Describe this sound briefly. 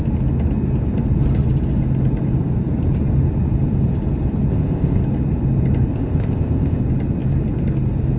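Airbus A330-300 cabin noise during taxi, heard from a window seat beside the wing-mounted turbofan engine: a steady low rumble with a constant hum.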